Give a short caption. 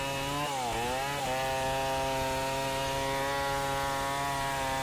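A Stihl 070 two-stroke chainsaw rip-cutting lengthwise through a log to mill it into planks.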